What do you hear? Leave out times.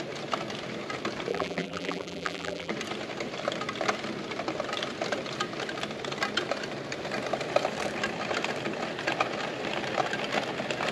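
Steady rain patter, with many single drops ticking sharply and irregularly through it.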